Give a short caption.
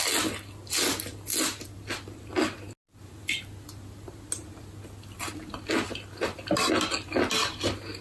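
A person chewing a crisp lettuce-leaf wrap of spicy snail salad close to the microphone. Crunching comes in irregular clusters.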